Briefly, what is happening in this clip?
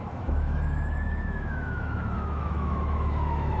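Emergency vehicle siren wailing.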